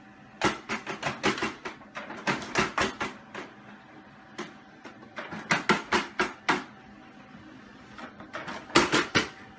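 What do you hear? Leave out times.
A cat's paws batting and tapping at a printer's plastic paper tray and the paper in it, in several quick clusters of sharp clicks and clatters.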